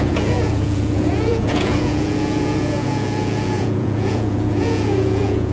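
Steady drone of a purse seiner's engines and net-hauling machinery, with water splashing as fish churn in the pursed net.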